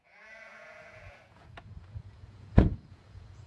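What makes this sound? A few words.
bleat, wind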